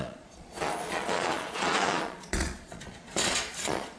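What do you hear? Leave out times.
A long steel ruler clattering as it is laid down and shifted into place across a piece of sheetrock on a plywood board.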